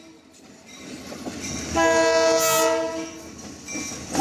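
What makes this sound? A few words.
train horn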